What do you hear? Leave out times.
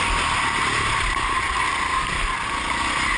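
Dirt bike engine heard close up from the bike itself while it is ridden over a motocross track, swelling and dropping as the throttle opens and closes, with wind noise on the microphone.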